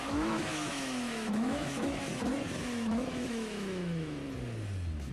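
Volkswagen Vento's VR6 engine being revved, its pitch rising and falling several times, then dropping away near the end.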